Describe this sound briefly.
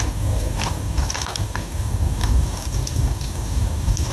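A vervet monkey picking food out of a cut-down plastic bottle and chewing it: faint, irregular crunches and clicks.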